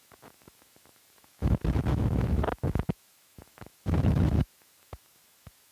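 Old film soundtrack running over blank leader: scattered clicks and pops from dust and scratches, with two loud bursts of crackling noise, one about one and a half seconds in lasting a second and a half and a shorter one about four seconds in.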